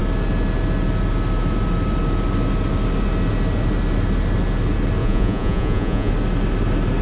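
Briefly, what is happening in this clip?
Helicopter in flight heard from inside the cabin: a loud, steady drone of engine and rotor with a few constant whining tones over it.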